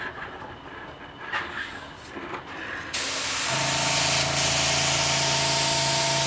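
Airbrush test-spraying enamel paint, a steady hiss that starts about three seconds in. A small airbrush compressor's steady hum stops just after the start and comes back on about half a second after the spray begins.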